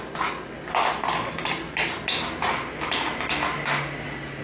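Spoon tapping and scraping inside a small cup to knock crushed garlic out into a bowl: a quick run of light clicks, about three a second, with a louder knock near the end.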